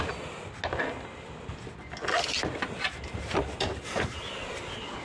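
Scattered light clicks and knocks of things being handled, busiest about two seconds in.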